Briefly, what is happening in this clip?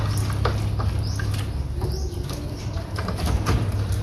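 Wet cloth wiping and rubbing over a chrome truck grille in short strokes.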